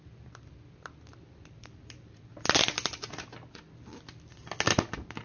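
Packaging crinkling and rustling as the adapter is handled, in two short bursts about two and a half and four and a half seconds in, with a few faint clicks in between.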